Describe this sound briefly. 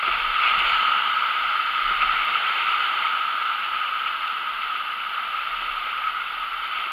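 Fast river current rushing and splashing against a kayak's hull as it runs through choppy riffles.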